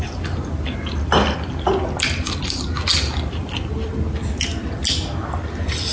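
Close-up chewing and wet mouth sounds of someone eating momos (steamed dumplings): scattered soft smacks and clicks, over a faint steady low hum.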